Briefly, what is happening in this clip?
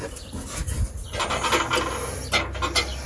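Irregular sharp metal clicks and clinks from a wrench on a just-loosened oxygen sensor as it is unscrewed from the exhaust pipe, over a low rumble.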